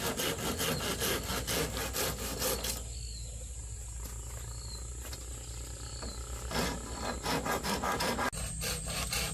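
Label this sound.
hand saw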